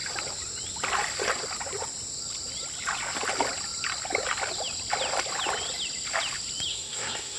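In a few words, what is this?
wading footsteps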